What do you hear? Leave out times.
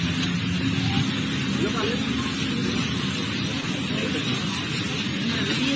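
Outdoor street noise: a steady low rumble with indistinct voices of people nearby.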